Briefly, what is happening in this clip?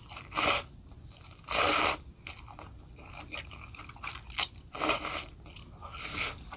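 A person slurping and chewing spicy instant noodles, miked close: about a dozen short, noisy slurps with quieter wet chewing between them.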